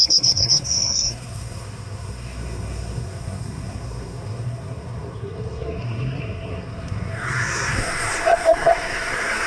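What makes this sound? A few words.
chipping sparrow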